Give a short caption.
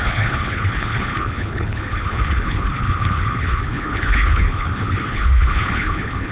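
Wind rushing over an action camera's microphone during a fast ski descent.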